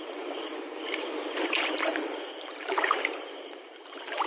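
Shallow river water sloshing softly in a few slow swells as someone wades and moves hands through it among rocks, with a light click near two seconds in.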